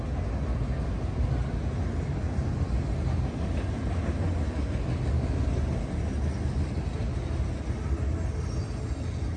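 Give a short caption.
Norfolk Southern freight train rolling past.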